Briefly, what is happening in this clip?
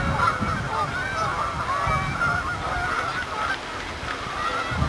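A large flock of geese honking continuously, many short overlapping calls at once as the birds take off and fly. Low rumbles come and go underneath.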